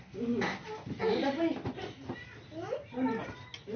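People's voices talking, with a laugh about two seconds in, and a single light clink near the end, like a dish being set down.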